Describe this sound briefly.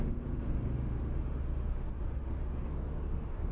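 Automatic scooter riding along at low speed: a steady engine and wind rumble on the microphone.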